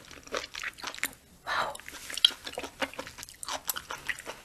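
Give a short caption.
Close-miked chewing of raw yellowtail sashimi: a dense run of quick mouth clicks, broken by a few short pauses.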